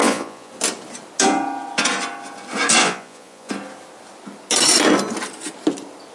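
Sheet-metal battery box being turned over and set down on a metal work table: a series of irregular metallic clanks and knocks, some ringing briefly, the loudest about four and a half seconds in.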